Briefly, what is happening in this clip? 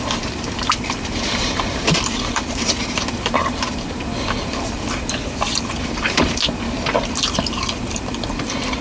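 A man biting into a burger and chewing it.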